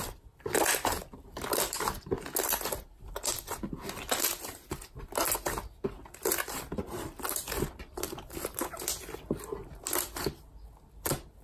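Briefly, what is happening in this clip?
Pink butter-style clay slime, made with play clay, being squeezed, pressed and poked with fingers, giving sharp crackling pops and clicks.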